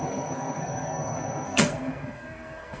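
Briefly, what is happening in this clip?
Victor metal lathe running steadily, with a low hum and a steady high whine.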